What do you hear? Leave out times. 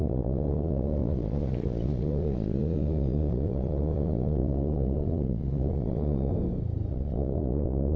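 Motorcycle riding through shallow floodwater and on along a muddy track, its engine running steadily under a loud, unbroken low rumble of wind on the handlebar-mounted camera.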